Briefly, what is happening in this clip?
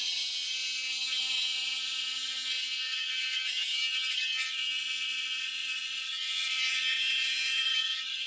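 Cox .049 two-stroke glow engine on a small RC model plane running flat out with a high-pitched whine.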